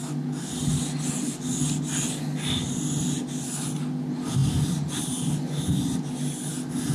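Hairdressing scissor blade scraping back and forth on a wet 1000-grit Naniwa Super Stone water stone, a faint, quick, repeated rasp of about two to three strokes a second, honing the edge flat. A low steady hum runs underneath.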